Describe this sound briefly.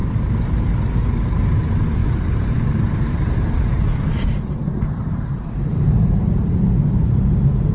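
Steady city road traffic: motorcycles and buses running past.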